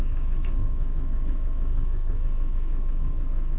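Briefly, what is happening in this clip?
Car engine idling steadily.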